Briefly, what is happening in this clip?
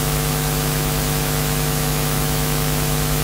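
Steady electrical mains hum, a low buzz with several even overtones, over a layer of hiss.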